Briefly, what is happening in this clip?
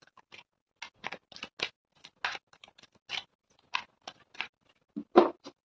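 Tarot deck being shuffled by hand.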